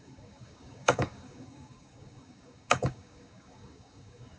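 Two computer mouse clicks about two seconds apart, each a quick double click of press and release.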